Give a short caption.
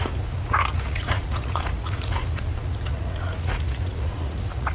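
Close-up eating sounds: fingers mixing and squishing milk-soaked rice on a steel plate, with chewing and small wet mouth clicks throughout, a few louder ones standing out. A steady low hum runs underneath.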